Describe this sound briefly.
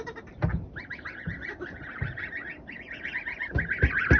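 A flock of geese calling.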